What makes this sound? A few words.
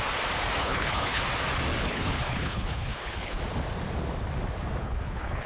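ocean waves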